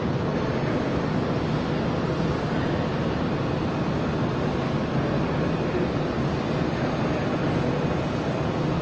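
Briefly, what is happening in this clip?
Steady machine noise: an even rushing hum with no rhythm and no breaks, like fans and equipment running in a workshop.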